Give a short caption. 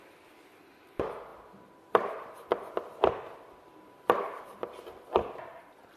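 A knife chopping down through a roll of phyllo baklava, knocking on the stone worktop at each cut: about eight sharp knocks in two quick groups, each with a brief ring.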